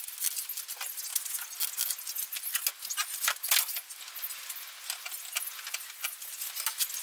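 Quick-release trigger bar clamps being ratcheted tight on pallet-wood strips and handled: a run of irregular light clicks and clacks, with two sharp, louder knocks a little past the middle.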